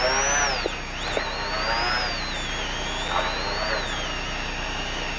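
Hyundai i20 WRC rally car's turbocharged four-cylinder engine heard from inside the cabin, revving high and rising in pitch, dropping sharply at a gear change about half a second in with two sharp cracks. It then climbs again under acceleration, then falls away gradually over the last two seconds as the driver comes off the throttle.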